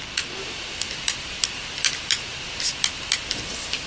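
About ten faint, sharp clicks at irregular spacing from a stylus tapping on a pen tablet as a word is handwritten.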